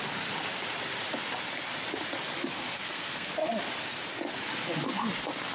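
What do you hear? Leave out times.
Steady outdoor hiss that slowly grows louder.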